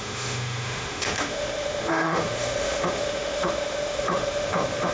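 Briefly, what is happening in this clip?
IBM 5140 PC Convertible booting.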